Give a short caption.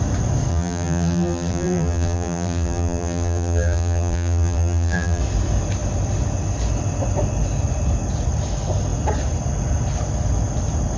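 Backyard chickens clucking faintly now and then, with a steady high insect chirr underneath.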